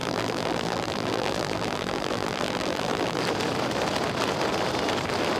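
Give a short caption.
Steady wind rushing over the microphone of a camera on a motorcycle riding at road speed, with the engine and tyre noise blended in underneath.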